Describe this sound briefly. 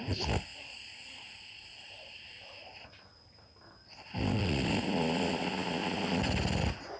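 A woman snoring in her sleep.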